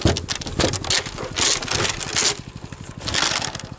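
Albatros motor-dog's small engine idling with a steady rapid putter, while snow is crunched and scraped loudly in four bursts about a second apart.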